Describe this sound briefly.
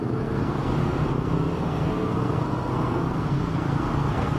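Motorcycle engine running under way in traffic.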